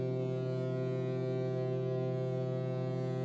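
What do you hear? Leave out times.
Ship's horn of the passenger liner KM Tidar sounding one long, steady, deep blast.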